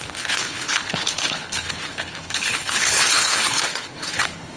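Light metallic clinking and jangling of small metal objects, as keys or loose hand tools make, busiest from about two and a half to four seconds in.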